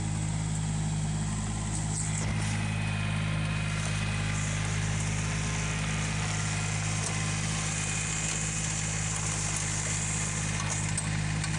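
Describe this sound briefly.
Bolens DGT-1700 diesel lawn tractor engine running steadily while the tractor is driven, still warming up from a cold start near freezing.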